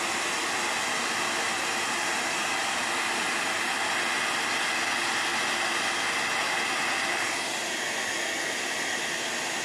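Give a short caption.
Hair dryer blowing steadily to dry a layer of paint.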